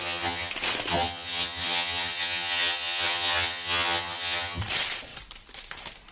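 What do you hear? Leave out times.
Thin clear plastic bag crinkling and rustling as a water bottle is pulled out of it. The crackle is irregular and ongoing.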